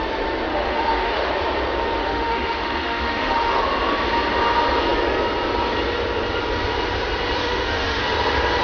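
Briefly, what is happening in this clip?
Airbus A350-900's Rolls-Royce Trent XWB turbofans whining on the runway, the whine slowly rising in pitch and the engine noise growing steadily louder as the airliner powers up for takeoff.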